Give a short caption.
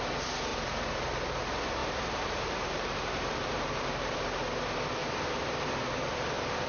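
Tunnel-washing rig's high-pressure nozzles spraying water against the tiled tunnel ceiling and walls: a loud, steady hiss of spray over the running engine and pump that drive it.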